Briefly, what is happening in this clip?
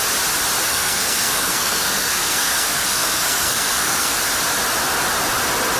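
F-16 jet engine on a hush-house test stand running at full afterburner: a loud, steady rushing roar.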